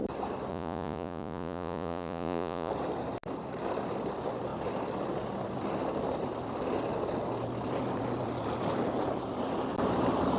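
Sea washing against the rocks with wind noise, and a motorboat's engine hum that comes in about nine seconds in and grows louder toward the end.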